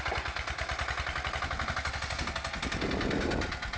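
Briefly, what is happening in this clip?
Homemade tractor's small diesel engine running with a rapid, even knock.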